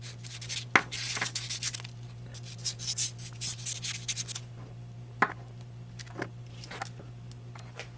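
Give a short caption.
Small brass and aluminium machined parts handled on a wooden workbench.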